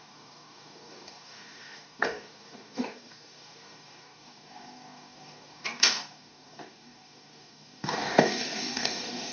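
Portable record player being handled: a few sharp mechanical clicks and knocks over a faint hum, then, about eight seconds in, the stylus is set down on a spinning 78 rpm shellac record with a thump, followed by steady surface hiss and crackle from the lead-in groove.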